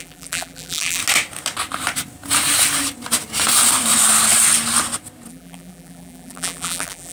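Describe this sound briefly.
Plastic jigsaw pieces being handled on a sheet of paper. Irregular clicks and clacks as pieces are set down and knock together, with stretches of paper rustling and scraping as they are slid into place.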